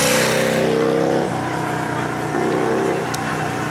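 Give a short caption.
Cruiser motorcycle engines running as the bikes ride past.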